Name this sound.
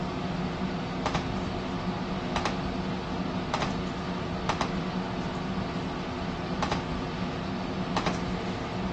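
clicks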